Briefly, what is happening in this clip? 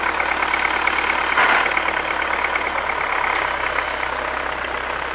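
MTZ-80 tractor's four-cylinder diesel engine idling steadily, running again after a rebuild of its injection pump.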